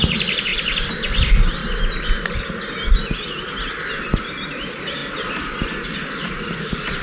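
Dawn chorus of small birds: many short, high chirps and a rapid trill repeating throughout, over a faint steady outdoor background, with a few faint clicks.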